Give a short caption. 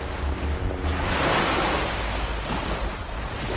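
Waves breaking on a beach.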